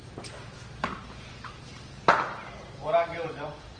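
Four sharp knocks, the loudest a little over two seconds in, followed by a man speaking briefly.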